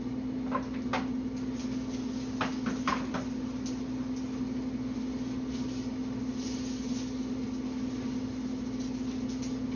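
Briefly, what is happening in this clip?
A steady machine hum.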